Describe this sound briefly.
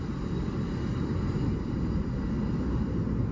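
Amtrak Capitol Corridor passenger train passing close by.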